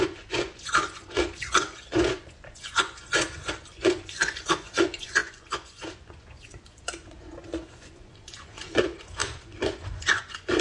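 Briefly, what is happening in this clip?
Hard ice chunks dusted with matcha powder crunched between the teeth, close to the microphone.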